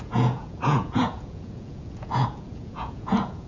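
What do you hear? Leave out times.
Men stifling laughter.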